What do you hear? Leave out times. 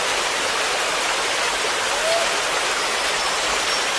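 Steady rushing of water.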